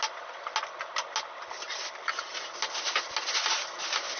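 Kitchen knife slicing boiled eggs on a mango-wood cutting board: a series of sharp, irregular taps as the blade meets the board. A soft hiss runs under the taps in the second half.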